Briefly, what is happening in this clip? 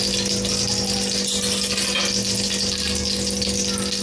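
Ghee melting and sizzling in a hot steel kadhai: a steady fine crackle, over a steady low hum.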